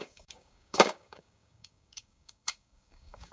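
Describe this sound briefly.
Irregular metallic clinks, clicks and knocks of hand tools and small metal parts being handled during repair of a walk-behind tiller.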